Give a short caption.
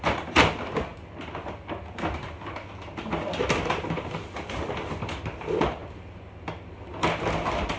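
Brown paper gift bag crinkling and rustling as it is handled and opened and a cardboard box is pulled out of it, with irregular short knocks and bumps.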